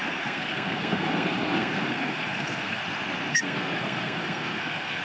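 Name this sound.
ambient noise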